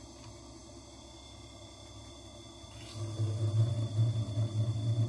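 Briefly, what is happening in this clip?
A faceting machine's lap spins with a quiet steady hum.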